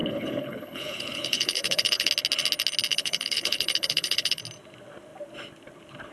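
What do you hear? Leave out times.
Scuba diver's regulator breathing, recorded underwater.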